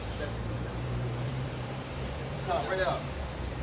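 Street traffic: a vehicle engine hums steadily and rises a little in pitch about a second in, as it drives through. A brief voice is heard near three seconds.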